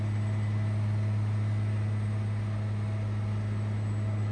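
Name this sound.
aircraft tug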